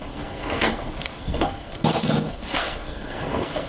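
Small objects being rummaged through in a shoebox: soft scattered taps and rustles, with a louder clatter and brief high clink about two seconds in.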